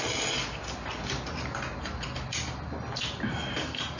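A loud slurp of rice noodles in the first half-second, then wet chewing with a run of small lip-smacking clicks.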